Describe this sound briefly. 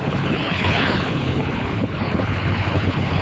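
Steady rumble of motorcycle and car traffic heard from a moving bicycle, mixed with wind buffeting on the microphone.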